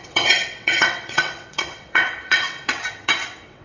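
A steel spoon scraping and knocking against the inside of a stainless steel kadai, about ten quick ringing strokes, as the fried onion and chilli tempering is scraped out of the pan. The strokes stop a little before the end.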